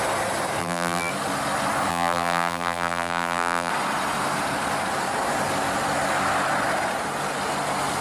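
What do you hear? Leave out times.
Hot rod engines running and pulling away, with other road traffic passing. First it is a black 1930s-style coupe with an exposed multi-carburetor V8.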